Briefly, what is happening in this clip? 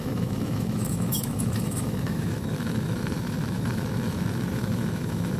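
Steady rushing of a lit Bunsen burner flame.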